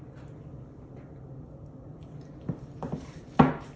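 A 12x12 stretched canvas set down flat on a table: a couple of light taps, then one sharp knock near the end.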